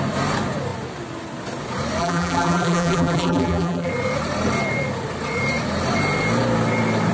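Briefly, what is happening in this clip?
Forklift engine running and revving up and down as the paper-roll clamp machine moves and lifts.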